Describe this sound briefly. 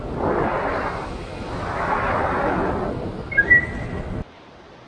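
Motorbike engine running while riding, with wind on the microphone.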